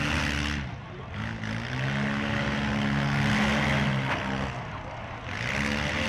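Engines of several demolition derby cars revving as they drive about the arena, the pitch rising and falling with the throttle.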